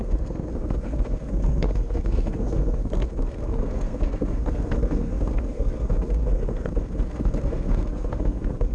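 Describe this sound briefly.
A mountain bike riding over a rough, stony track: tyres crunching and the bike rattling over loose stones, under heavy wind buffeting on a handlebar-mounted GoPro's microphone.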